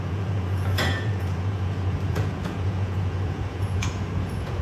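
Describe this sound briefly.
Dishes and serving utensils clinking as food is plated: three separate clinks.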